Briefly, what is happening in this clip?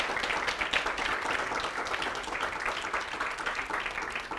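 Audience applauding.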